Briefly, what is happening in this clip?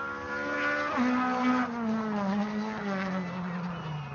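Car engine revving hard under acceleration.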